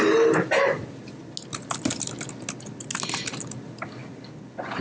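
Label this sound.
cough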